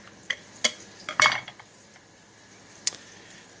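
Plastic cover being taken off a hand priming tool's primer tray: a few light plastic clicks and clinks, one of them ringing briefly about one and a half seconds in.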